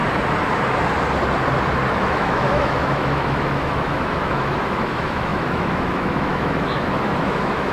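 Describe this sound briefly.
Steady road traffic noise from motorcycles and cars at a road crossing.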